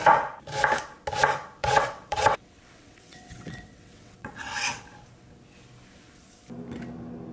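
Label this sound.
knife chopping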